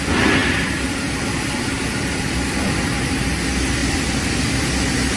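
Steady mechanical hum of a running CNC lathe and workshop machinery, with a brief hiss about half a second in.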